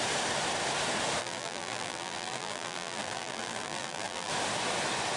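Glacier-fed mountain river rushing over boulders: a steady, unbroken rush of white water.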